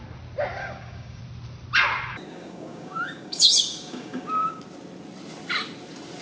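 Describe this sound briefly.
High-pitched animal chirps and squeaks: a few scattered short calls.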